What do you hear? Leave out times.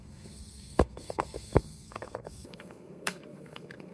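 Flat floor mop with a cloth sheet swishing across a hard floor under a sofa, with a run of short sharp knocks and clicks.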